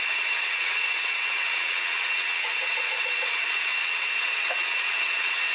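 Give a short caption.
Countertop blender motor running steadily as it purees strawberries with cold water, a constant whirring with a steady high whine.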